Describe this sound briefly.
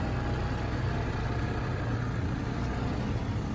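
Quad bike engine running while riding on a dirt road, with a steady low rumble.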